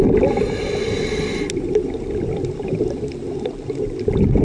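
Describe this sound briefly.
Scuba diver breathing through a regulator underwater.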